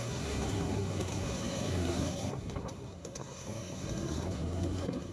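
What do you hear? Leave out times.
Motorcycle engine running on the road with wind buffeting the microphone. The engine note rises and falls a couple of times with the throttle.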